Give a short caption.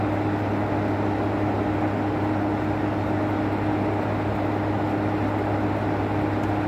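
British Rail Class 45 diesel-electric locomotive 45041's Sulzer twin-bank diesel engine idling steadily while standing, a loud, even drone heard close beside the engine-room grille.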